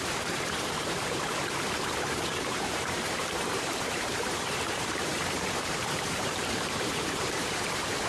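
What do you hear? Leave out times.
Steady faint hiss of even noise with no distinct events.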